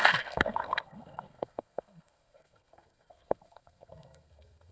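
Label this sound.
water splashing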